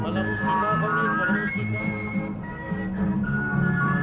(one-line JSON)
{"title": "de Mayo, Centro histórico de Puebla, Puebla, Pue., Mexique - Puebla - 5 de Mayo", "date": "2021-11-08 09:40:00", "description": "Puebla - Mexique\nÀ l'entrée de 5 de Mayo il interpèle les passants avec un faux orgue de barbarie.", "latitude": "19.04", "longitude": "-98.20", "altitude": "2157", "timezone": "America/Mexico_City"}